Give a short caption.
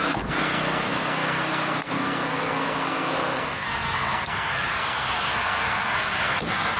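Pressure washer running steadily in the background.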